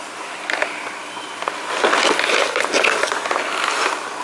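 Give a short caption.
Crinkling of a foil treat pouch.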